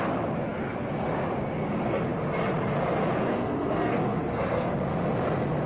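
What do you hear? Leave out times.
Boeing 747-400's four jet engines at takeoff power as the airliner climbs out past overhead.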